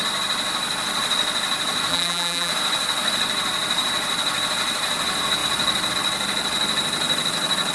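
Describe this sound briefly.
WARCO mini lathe running steadily with a cutter in the chuck, milling a metal block held on the cross slide.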